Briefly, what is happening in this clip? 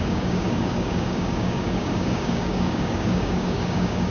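Singapore MRT train standing at an underground platform behind glass platform screen doors, with a steady low hum of the train and the station's air-handling.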